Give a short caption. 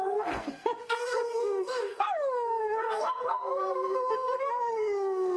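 Shiba Inu howling: three long howls, each starting high and sliding down in pitch.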